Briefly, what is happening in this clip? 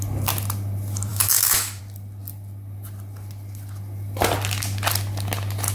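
Packaging crinkling as small flashlight accessories are unpacked by hand.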